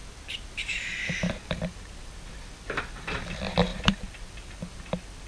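Cardboard packaging and a paper leaflet being handled: a short rustle about half a second in, then scattered clicks and taps as the box is picked up.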